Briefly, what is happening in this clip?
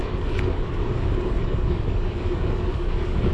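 Steady wind rush and tyre rolling noise from a moving bicycle, picked up by a bike-mounted action camera, with deep rumble from wind on the microphone and a constant low hum.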